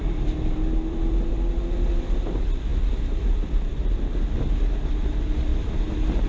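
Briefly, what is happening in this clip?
In-cabin sound of a stock 2007 BMW 335i's twin-turbo inline-six under acceleration.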